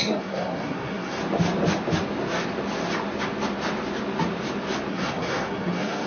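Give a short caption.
Used blasting sand, crumbly with blasted-off rust and paint, pouring out of a steel benchtop sandblast cabinet into a plastic jug: a steady rushing hiss full of small ticks.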